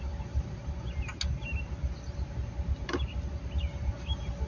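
A low, uneven rumble runs throughout. Two sharp metallic clicks, about one and a half seconds in and again near three seconds, come from hand tools working in the engine bay.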